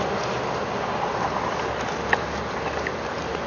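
Steady outdoor background noise, with a faint click of a fork against a plate about two and a half seconds in.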